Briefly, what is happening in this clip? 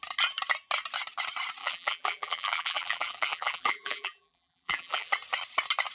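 A spoon beating raw eggs in a metal bowl.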